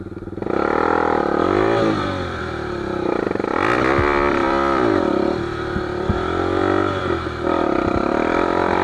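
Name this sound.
motorcycle engine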